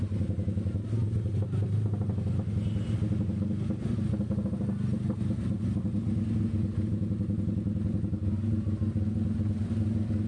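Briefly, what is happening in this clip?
Motorcycle engines running at a slow, steady pace in crawling traffic: a steady low drone.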